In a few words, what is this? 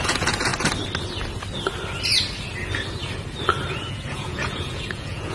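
leaf rustling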